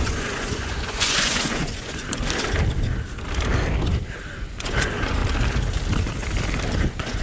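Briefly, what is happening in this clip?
Mountain bike descending a dirt forest singletrack at speed: wind noise on the microphone, tyres on dirt and dry leaves, and the bike knocking and rattling over bumps.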